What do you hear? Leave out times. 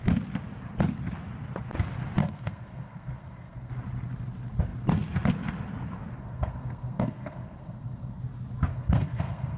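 Aerial fireworks shells bursting in about twenty sharp bangs at irregular intervals, sometimes two or three in quick succession, over a steady low hum.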